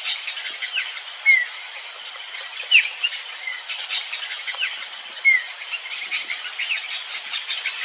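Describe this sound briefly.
Many wild birds chirping together.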